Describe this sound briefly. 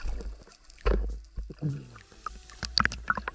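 Sea water around a camera dipping under and above the surface: sloshing and bubbling, with irregular splashes and low thumps of water against the housing.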